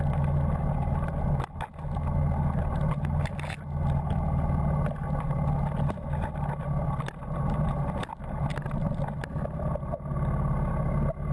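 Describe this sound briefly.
Dirt bike engine running steadily under way, with occasional sharp knocks from the bike hitting bumps on the trail.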